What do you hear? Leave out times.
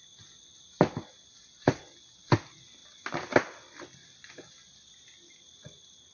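Steady high chirring of crickets or other insects, broken by a series of sharp knocks. There are about eight of them, irregularly spaced.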